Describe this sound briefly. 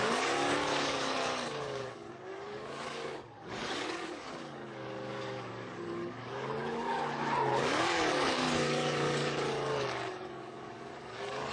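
Drift car engine revving hard, its pitch climbing and falling again and again, over the hiss and squeal of spinning tyres in long slides. There are a few brief drops in the sound along the way.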